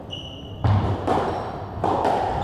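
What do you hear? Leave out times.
Squash rally: about five sharp cracks of the ball off the rackets and the walls, each echoing in the enclosed court, with brief high squeaks of the players' shoes on the wooden floor in between.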